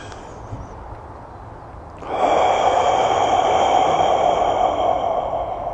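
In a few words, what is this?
exhale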